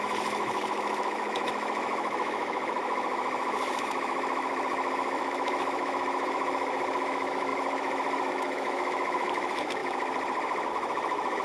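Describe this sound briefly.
Steady in-cabin driving noise of a car on a snowy road.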